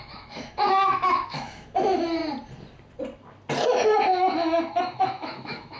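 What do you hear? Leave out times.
A toddler belly-laughing in repeated fits.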